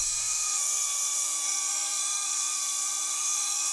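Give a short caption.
Breadboarded BOSS DR-110 analog cymbal circuit's noise signal, taken from the high filter (about 7 kHz) at the Q7 VCA input before any envelope. It is a steady, bright hiss laced with several fixed metallic tones from the square-wave oscillators.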